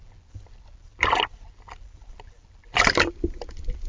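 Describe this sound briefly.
Sea water sloshing and splashing against a camera held at the surface, with two loud splashes.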